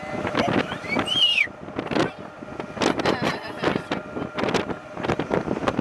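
Small open-sided vehicle driving along a road, with wind gusting and buffeting the microphone in irregular bursts over a faint steady running tone.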